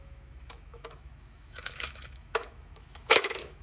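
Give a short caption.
Hard plastic clicks and snaps from a Playskool pop-up animal toy's buttons and spring-loaded lids being worked by hand.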